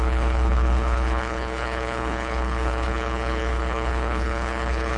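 Steady electrical mains hum with a buzzy stack of overtones, as loud as the speech around it; the low drone swells for about the first second and a half, then settles.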